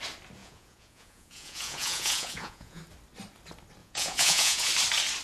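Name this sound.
rustling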